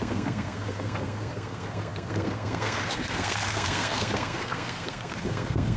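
A boat's engine hums steadily and low under water splashing and sloshing close by. Wind gusts on the microphone near the end.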